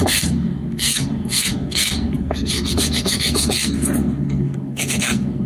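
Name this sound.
nail file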